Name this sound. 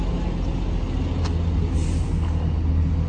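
diesel locomotive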